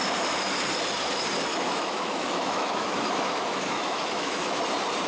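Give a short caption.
Container flat wagons of a freight train rolling past at close range: a steady rumble of wheels on rail, with high-pitched wheel squeal coming and going as the wheels take the curve.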